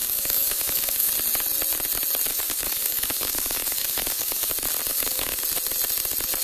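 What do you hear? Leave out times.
Stick (SMAW) arc welding of a steel fillet joint with a 6013 electrode.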